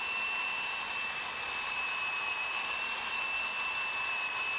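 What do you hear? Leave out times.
Handheld electric rotary tool running steadily, spinning a foam buffing pad against a wet, lacquered burl-wood trim panel. It gives a steady high whine that wavers slightly now and then, over the rub of the pad on the wood.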